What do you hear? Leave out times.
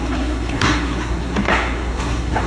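Wide bicycle tire being pushed onto its rim by hand: four short, sharp snaps of the rubber and bead against the rim.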